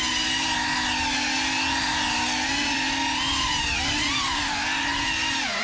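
GEPRC Cinelog35 cinewhoop's brushless motors and ducted propellers whining steadily in flight, heard close from the onboard camera. The pitch wavers with throttle, and about five and a half seconds in it drops sharply and then climbs back as the throttle is chopped and punched again.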